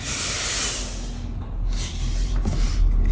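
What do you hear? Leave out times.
Steam iron hissing as it sends bursts of steam into jacket cloth.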